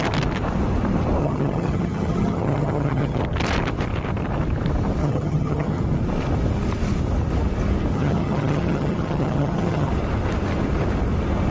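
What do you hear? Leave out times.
Wind rushing over the camera microphone on a moving motorcycle, a loud, steady noise heaviest in the low end, with the ride's engine and road noise buried beneath it.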